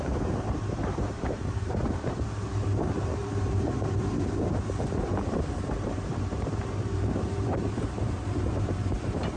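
Wind buffeting the microphone on an open boat at sea: a loud, steady low rumble with scattered small knocks.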